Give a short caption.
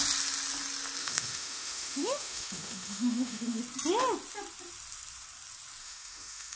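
Egg omelette frying in a nonstick pan.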